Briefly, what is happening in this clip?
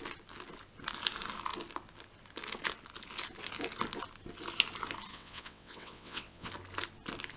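Clear slime being handled and stretched, giving off a quiet, continuous run of small crackling pops and crinkles.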